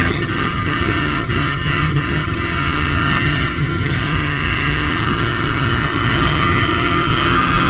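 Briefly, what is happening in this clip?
Quad bike engine running under load, towing a kayak through snow.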